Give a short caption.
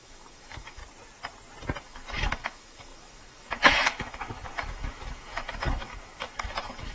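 Mountain bike (2018 Trek Remedy 9.8) rolling over a dry, rocky dirt trail.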